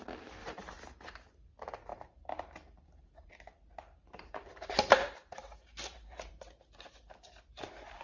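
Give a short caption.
Cardboard packaging being handled: a white inner cardboard box slid out of its carton and its lid flaps opened, with scraping, rubbing and light knocks.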